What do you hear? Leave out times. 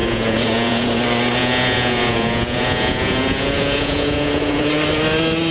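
Rotax DD2 125cc two-stroke kart engine heard onboard at speed, its pitch falling and climbing with the throttle.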